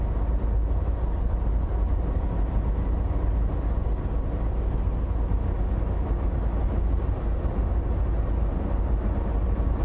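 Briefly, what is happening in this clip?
Inside a semi-truck cab at highway speed: a steady, loud low rumble of the diesel engine and tyre and road noise, even throughout.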